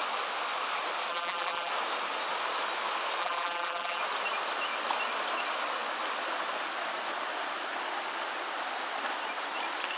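Shallow creek rushing and rippling over rocks, a steady even rush of water, with a few faint high chirps now and then.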